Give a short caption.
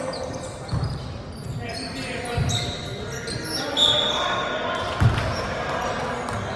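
A basketball bouncing on a hard court floor in a large, echoing hall, with repeated irregular thuds. Players' voices call out over it.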